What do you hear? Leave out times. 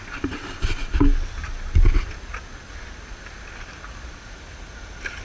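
Stand-up paddleboard paddle strokes.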